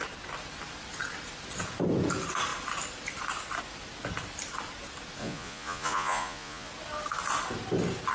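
Hard ice being bitten and chewed: a series of irregular crisp crunches, with louder bites about one and a half seconds in and again near the end.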